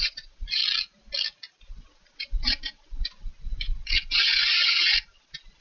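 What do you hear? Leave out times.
Computer mouse and keyboard in use.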